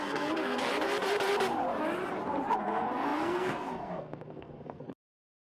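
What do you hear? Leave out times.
Two drift cars' engines revving hard in a tandem slide, their pitch rising and falling over and over as the drivers work the throttle.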